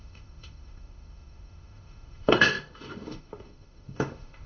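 Metal engine parts and tools clanking and clinking on a worktable while the clutch cover comes off a bicycle engine kit. There is one loud clank about two and a half seconds in, a few lighter knocks, and a sharp clink near the end.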